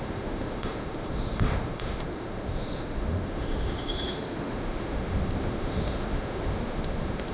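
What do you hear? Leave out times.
Wood fire crackling in a fireplace, with a few sharp pops.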